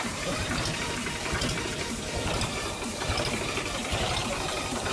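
An engine idling with a fast, even knocking beat, over footsteps on wet ground about once a second.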